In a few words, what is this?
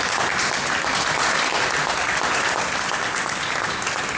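applause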